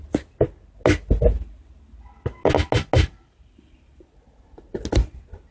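Scattered sharp knocks and clicks of objects being handled, with a quick run of about four knocks around two and a half seconds in and a couple more near the end.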